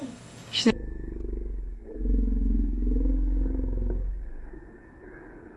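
A short laugh, then a low, rapidly pulsing rumble with a wavering pitch that lasts about three seconds and fades out.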